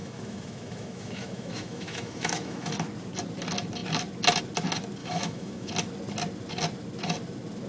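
A cat licking the metal spout of a gravity-fed rabbit water bottle: a run of light, irregular clicks, about three a second, starting about one and a half seconds in and stopping near the end.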